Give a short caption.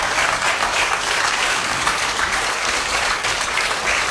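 Theatre audience applauding, dense and steady clapping.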